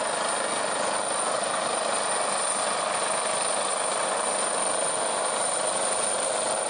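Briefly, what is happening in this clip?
Coastguard search-and-rescue helicopter hovering low over the sea.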